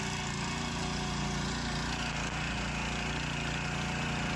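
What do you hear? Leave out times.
Ruris 751KS walk-behind tiller (motocultivator) with eight tines, its small engine running steadily under load as the tines churn through the soil.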